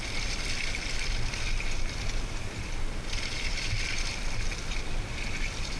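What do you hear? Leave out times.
Riding noise from a Surly Mukluk fat bike on a dirt and grass track: wind buffeting the camera microphone, with the fat tyres rolling and a hiss that comes and goes.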